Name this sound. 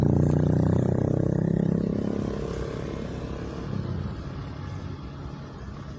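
vehicle engine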